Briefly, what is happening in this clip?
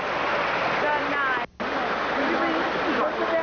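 Water from a large stone fountain's jets splashing steadily into its basin.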